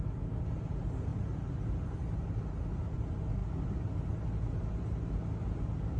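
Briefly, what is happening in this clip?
Steady drone of a truck cruising at highway speed, heard inside the cab: deep engine and tyre-on-road rumble with no change in pace.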